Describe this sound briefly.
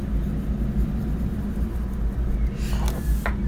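Faber-Castell Polychromos coloured pencil scratching on paper as it shades, over a low steady hum, with a few faint clicks.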